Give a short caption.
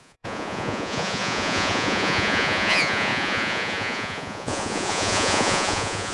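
Water noise heard through an underwater action camera's housing.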